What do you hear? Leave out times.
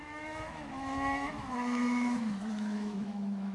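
Motor vehicle engine pulling away and accelerating, its pitch climbing.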